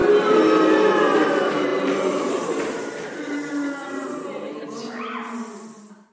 Boo! and hissing!
Boo! and hissing
adults, audience, auditorium, Boo, crowd, group, theatre